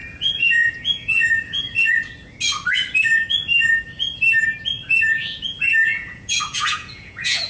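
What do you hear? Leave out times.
Bare-throated whistler (samyong) singing.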